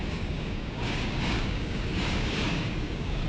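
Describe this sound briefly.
New York City subway train running past the station platform: a loud, continuous wheel-on-rail rumble with recurring clacks as the cars cross the rail joints.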